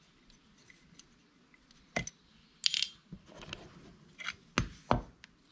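Scattered clicks and knocks of an Allen wrench and the jackhammer's metal motor housing being handled during disassembly, with a short scraping rub about two and a half seconds in.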